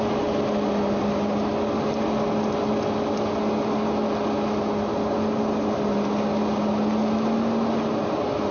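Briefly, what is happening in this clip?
Fendt 720 Vario tractor's six-cylinder diesel running steadily under load, driving a Herder flail mower and suction arm that cuts and sucks up the ditch-bank grass: a steady mechanical hum with a constant whine.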